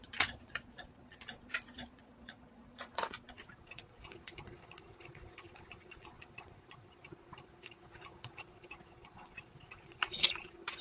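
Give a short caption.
Irregular small clicks and taps of a plastic electric blanket controller housing, screws and a screwdriver being handled as the unit is taken apart.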